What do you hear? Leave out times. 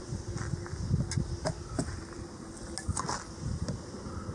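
Coconut husk fibres torn off by hand with sharp tearing strokes.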